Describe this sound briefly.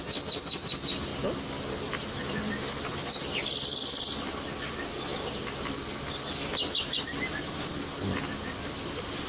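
Steady high-pitched drone of forest insects.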